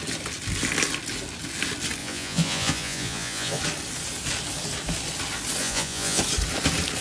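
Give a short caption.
A grout sponge loaded with thick cleanser paste squeezed and wrung by hands in rubber gloves in a sink, giving a wet squelching with many small crackles of foam.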